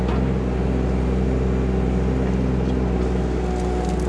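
Yanmar diesel engine of a KYMRON ZX22D mini excavator running steadily while the machine works its hydraulic arm and thumb, with a few faint clicks near the end.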